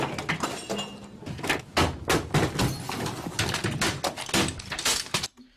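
A rapid run of loud crashes and smashing impacts with breaking, glass-like clatter, as things on an office desk are knocked over and smashed. It stops about half a second before the end.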